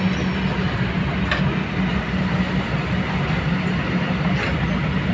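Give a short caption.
Diesel engine of a long-reach Kobelco excavator running steadily as it digs, with a few short clicks scattered through it.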